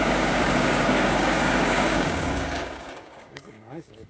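Portable sawmill's engine idling steadily, then shut off about two and a half seconds in, the sound dying away quickly.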